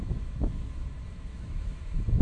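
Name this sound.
combine harvester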